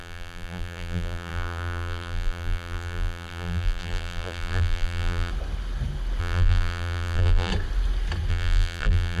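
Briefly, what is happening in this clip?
Oars rowing an inflatable river raft: water splashing and lapping, with a few sharp knocks scattered through, over a steady low rumble.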